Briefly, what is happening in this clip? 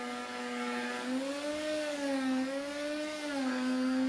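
A cordless drill driving screws in short stop-start runs, its whine rising and falling with the trigger, with a few knocks between.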